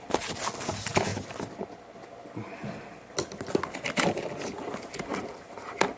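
Irregular clicks, knocks and light rustling of hands handling the recording phone and the record player's wiring as the camera is picked up and set down again.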